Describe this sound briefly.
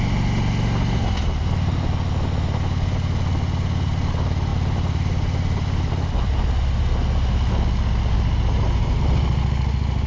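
Harley-Davidson Ultra Limited's V-twin engine running while riding.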